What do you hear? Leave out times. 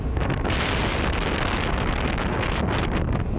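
A boat under way: a steady low rumble of the engine and wind on the microphone.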